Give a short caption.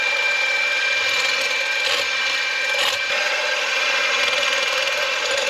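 Electric mixer running steadily at a constant speed, its beaters whipping egg whites in a bowl.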